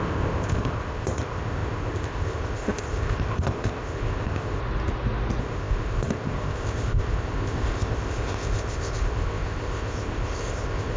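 Computer keyboard keystrokes and clicks, scattered and irregular, with a few sharper single clicks and a quicker run of typing near the end, over a low steady hum.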